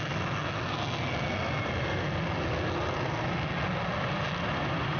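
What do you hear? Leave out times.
Twin Pratt & Whitney F100 turbofan engines of McDonnell Douglas F-15E Strike Eagles running on the ground.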